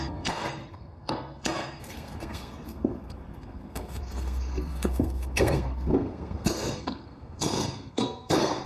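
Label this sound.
drill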